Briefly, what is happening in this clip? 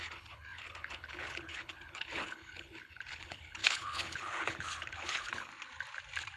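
Irregular crackling and rustling of dry fallen leaves and grass under a child's bicycle tyres and the footsteps of someone walking beside it, with scattered sharper clicks.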